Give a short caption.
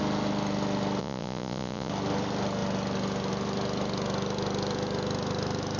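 Honda GCV160 four-stroke overhead-cam engine on a Husqvarna 21-inch push mower, running just after a cold pull-start.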